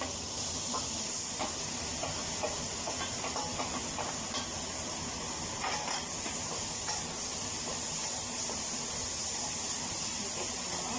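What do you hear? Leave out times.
Crushed ginger and garlic sizzling in hot butter in a stainless steel wok, with a wooden spatula clicking and scraping against the pan as it is stirred.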